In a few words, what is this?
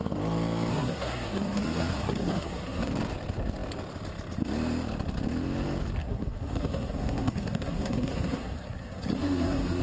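motorcycle engine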